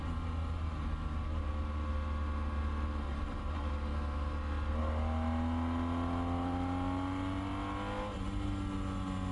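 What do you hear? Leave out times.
BMW F800 motorcycle's parallel-twin engine accelerating through the gears under way.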